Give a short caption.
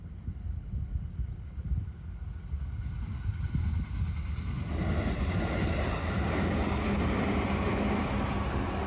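A JR 211 series electric commuter train passing along the line.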